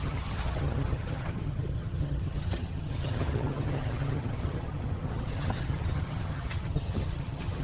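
Wind buffeting the microphone aloft on a tall ship's yard: a steady, heavy low rumble, with a few faint clicks.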